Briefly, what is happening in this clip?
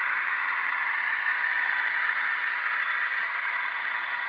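HO-scale model freight train rolling past on its track: a steady, even whirr of wheels on the rails with a faint steady whine.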